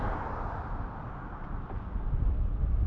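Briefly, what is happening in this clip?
Wind buffeting a helmet-mounted action camera on a moving bicycle, a steady gusty rumble.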